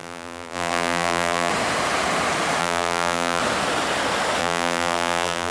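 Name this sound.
river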